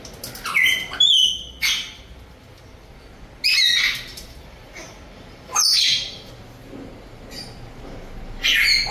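Sulphur-crested cockatoo giving short, loud squawking calls, about five of them a second or two apart, some with a brief rising whistled note.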